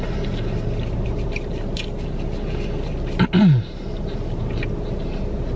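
Chewing with small wet mouth clicks over the steady low hum of the car. About three seconds in comes one short, loud, low vocal sound from the eater that falls in pitch.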